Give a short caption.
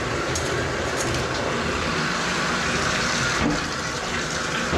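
Electric drain-cleaning machine running, its cable spinning in a drain line clogged with lint and grease.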